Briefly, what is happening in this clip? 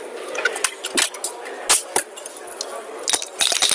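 Backgammon checkers clacking down on the board as they are moved, a few separate clicks.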